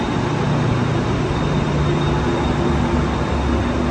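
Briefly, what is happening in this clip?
Bangkok BTS Skytrain electric train running along the platform: a steady rumble with a low hum.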